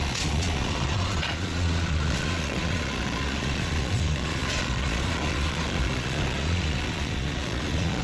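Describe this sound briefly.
Electric motor spindle running steadily while a carved wooden tray is pressed against its spinning end, with a few sharp ticks.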